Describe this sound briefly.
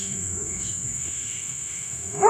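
Doberman Pinscher barking aggressively.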